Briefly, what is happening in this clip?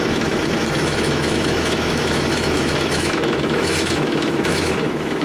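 Bench drill press running steadily, its twist bit cutting through a steel engine-mount plate.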